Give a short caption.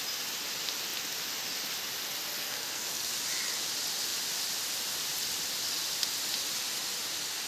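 Heavy rain pouring steadily onto a flooded street, an even hiss broken by a few sharper ticks.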